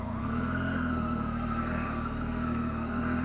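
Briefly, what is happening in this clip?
Triumph Tiger 800 XCx motorcycle's three-cylinder engine running steadily at low speed on a dirt track.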